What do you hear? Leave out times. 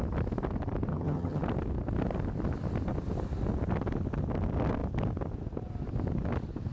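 Wind buffeting the microphone on the deck of a sailing yacht under way, over the rush of water and waves along the hull.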